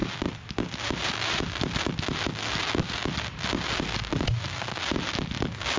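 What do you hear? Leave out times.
Professional 1.3G fireworks shells firing from mortar racks and bursting, heard from close to the racks. Two sharp bangs come first.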